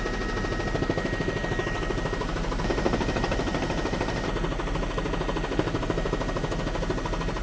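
Helicopter rotor and engine noise heard from aboard a news helicopter: a steady, rapid beating chop over a low drone, with a thin steady whine.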